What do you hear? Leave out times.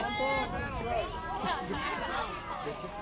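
Several people talking and calling out over one another.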